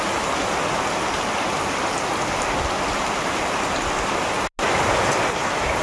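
Heavy monsoon rain pouring steadily, a dense even hiss, with a split-second gap in the sound about three-quarters of the way through.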